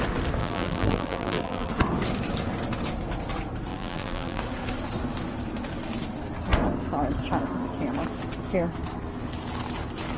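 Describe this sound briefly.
Plastic snack packaging crinkling and cardboard boxes being shifted while rummaging through trash inside a dumpster, many short irregular rustles and knocks. A steady low hum runs underneath.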